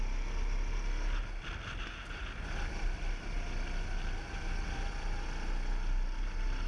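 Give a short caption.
Go-kart engine running at speed under the driver, its pitch rising and falling again and again as the kart accelerates and slows through the laps.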